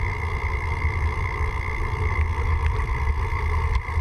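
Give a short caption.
A vehicle being ridden, heard from on board.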